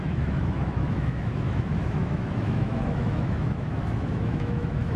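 Steady low rumble of outdoor street-market background noise, with faint voices in it.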